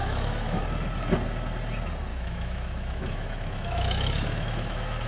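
Kubota tractor's diesel engine running steadily under load while it pulls a disc plough through brush. There is one sharp knock about a second in.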